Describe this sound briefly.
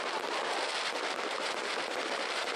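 Aerial fireworks going off in a dense, continuous barrage of rapid pops and crackles, one report tumbling over the next without a break.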